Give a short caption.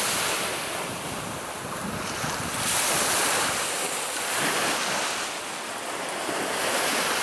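Small lake waves breaking and washing up a sandy beach.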